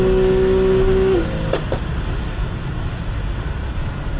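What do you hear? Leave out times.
Car engine heard from inside the cabin under hard acceleration at motorway speed, over steady road and wind rumble.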